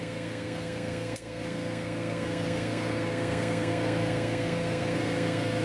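A machine's motor running steadily nearby, a constant hum of unchanging pitch, with a single sharp click about a second in.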